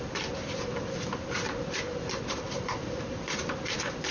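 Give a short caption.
A deck of tarot cards being shuffled by hand.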